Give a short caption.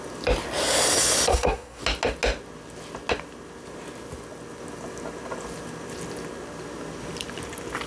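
Utensils clinking against a dish several times as spicy fried noodles are mixed.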